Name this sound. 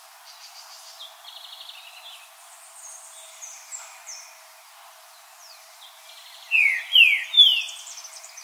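songbird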